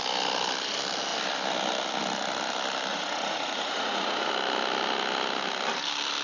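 Electric fillet knife running steadily as its serrated blades cut through crappie, separating the fillets from the skin. The sound changes slightly about five and a half seconds in.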